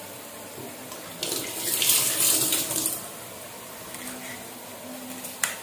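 A kitchen tap runs briefly into a stainless-steel sink for about two seconds, the loudest sound here. Near the end a knife knocks once on a plastic cutting board while chilies are being chopped.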